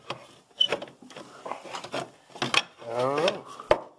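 Metal parts in a snowmobile's engine bay clicking and knocking as a stiff part is worked into a tight fit. A short squeak comes about a second in, and a voice is heard briefly around three seconds in.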